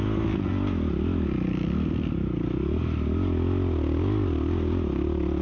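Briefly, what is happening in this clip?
Off-road racing motorcycle engine running hard, its revs rising and falling again and again as the throttle and gears change.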